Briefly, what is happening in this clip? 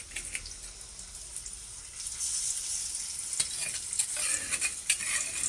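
Metal spatula scraping and clinking against a metal wok as ground spice paste is stir-fried.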